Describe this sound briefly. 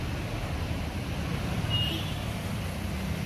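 Street traffic passing close by: a truck and motorcycles going past with a steady low engine rumble.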